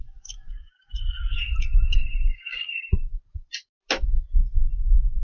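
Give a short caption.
Handling noise on a repair bench: low bumps and knocks in stretches.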